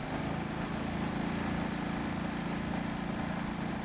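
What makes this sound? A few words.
mud motor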